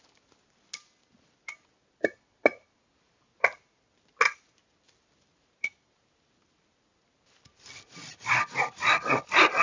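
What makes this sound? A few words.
hand saw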